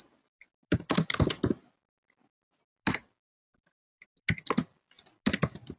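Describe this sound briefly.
Typing on a computer keyboard: short bursts of keystroke clicks separated by pauses.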